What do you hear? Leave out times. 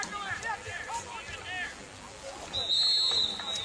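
Voices calling and shouting across a football field.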